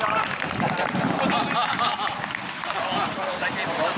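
Indistinct shouts and calls from players on a grass football pitch, with scattered short knocks in between.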